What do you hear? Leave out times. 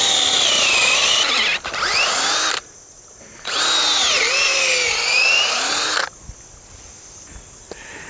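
Cordless drill boring a long bit straight through a wooden fence post.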